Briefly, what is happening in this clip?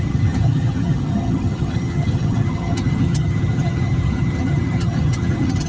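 Cabin noise of a small turboprop plane taxiing after landing: a steady engine drone with an uneven low rumble from the wheels on the pavement and a steady high whine.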